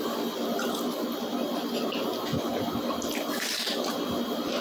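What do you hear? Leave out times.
Close-miked eating: wet chewing and squishing of food, with a spoon clicking now and then against a plastic plate.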